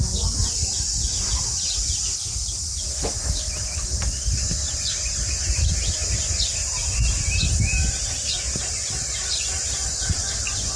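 Outdoor farmyard ambience: small birds chirp over and over above a steady high hiss, with a low rumble underneath.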